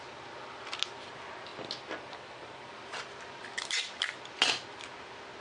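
A paper plan sheet being handled and shifted over foam board on a tabletop: a scattering of short paper rustles and light taps, the longest and loudest about three and a half seconds in.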